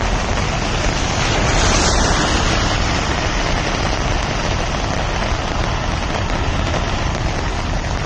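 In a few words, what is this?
rain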